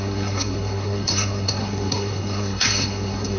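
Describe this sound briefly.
A spoon stirring browning ground beef in a frying pan, scraping and clicking against the pan now and then.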